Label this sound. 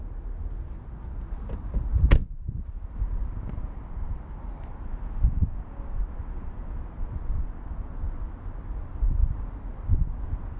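wind noise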